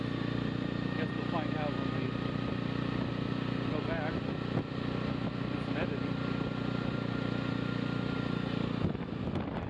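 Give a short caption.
ATV engine running steadily as the quad rides along a dirt trail.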